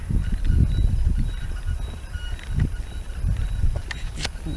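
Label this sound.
goose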